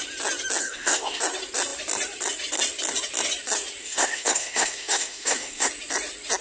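Little egret chicks giving harsh, rapid begging calls, a steady run of short rasping notes about three a second, while grabbing at the parent's bill to be fed.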